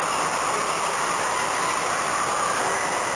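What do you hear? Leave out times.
Electric radio-controlled stock-class stadium trucks racing on the track: a steady, loud whir of their small motors and gears.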